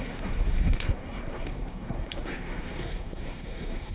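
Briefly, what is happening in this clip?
Aerosol spray-paint can hissing in short bursts as a tag is sprayed.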